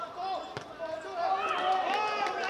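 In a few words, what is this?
shouting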